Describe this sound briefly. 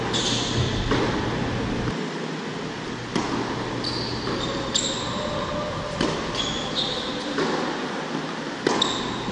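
Tennis rally on an indoor hard court: racquet strikes and ball bounces, each a sharp pop echoing in a large hall, with short high squeaks of tennis shoes. A steady low hum runs underneath.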